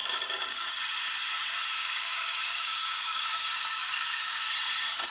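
Steady, loud hissing grind of abrasive on metal as a warped tractor valve cover is ground flat; it cuts off sharply near the end.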